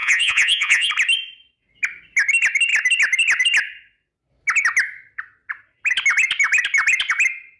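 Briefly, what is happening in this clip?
Yellow-vented bulbul singing.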